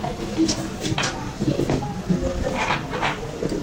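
Scissors snipping notches into the curved seam allowance of a sewn fabric sleeve: a few faint, separate snips.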